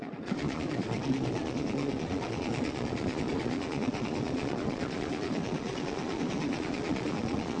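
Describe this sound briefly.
Steam-hauled passenger train passing on a climbing grade: carriage wheels rolling and clattering over the rails, with the locomotive working hard up the grade.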